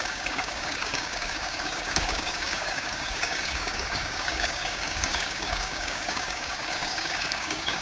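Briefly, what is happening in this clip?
Steady, even hiss of running water, like a small stream trickling.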